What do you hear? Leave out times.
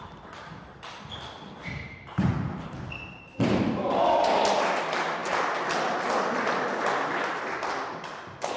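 Table tennis rally: the celluloid ball clicking off bats and table.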